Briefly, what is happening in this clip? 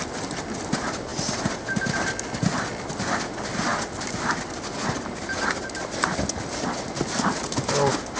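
A horse's hooves striking soft arena dirt at a canter, a continuous run of hoofbeats.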